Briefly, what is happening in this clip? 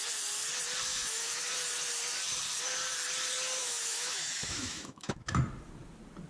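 A milling machine hums steadily.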